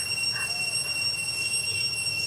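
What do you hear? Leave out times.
Steady high-pitched drone of insects, several unbroken whining tones together.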